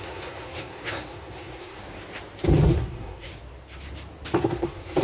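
A dull, low thud about three seconds in as cardboard crucible boxes are set down on a barbecue hood, with a few lighter knocks and cardboard handling around it.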